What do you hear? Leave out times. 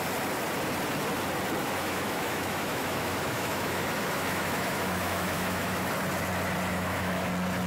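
Kubota DC-105X combine harvester with a corn header running as it harvests corn: a steady engine drone under the dense rushing clatter of the header and threshing machinery taking in stalks.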